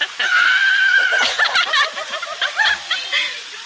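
Women in the water shrieking and laughing: a long, wavering high-pitched squeal starts about half a second in and lasts about a second, followed by short bursts of giggling.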